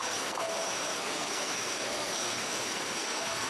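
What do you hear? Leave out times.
Steady high-pitched trilling of insects over a faint, even background hiss of forest-stream surroundings.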